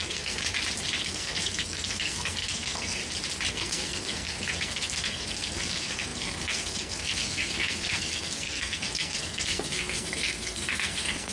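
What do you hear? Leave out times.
Steady rain falling on a wet brick-paver courtyard: a dense, even patter of many small drop impacts.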